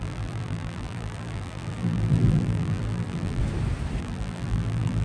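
Distant thunder rumbling low, swelling about one and a half seconds in and slowly fading, over a steady hiss of the storm.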